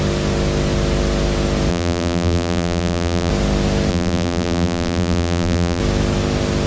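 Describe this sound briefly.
Steady electrical hum with a constant hiss and nothing else: the noise of a silent film's transfer, with no soundtrack of its own.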